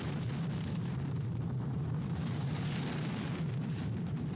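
Space Shuttle rocket exhaust during ascent, the solid rocket boosters and main engines firing: a loud, steady, rough rumble.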